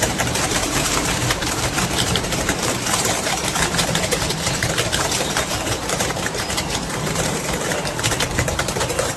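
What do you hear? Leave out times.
Small plastic hand whisk beating thick, creamy cheesecake filling in a glass bowl.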